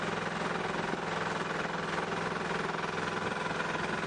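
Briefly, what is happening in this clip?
A boat's engine running steadily at cruising speed, a constant drone with an even rush of water and wind over it.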